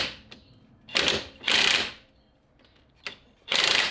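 Cordless impact wrench hammering in four short bursts on a 16 mm control-arm pinch bolt, breaking it loose.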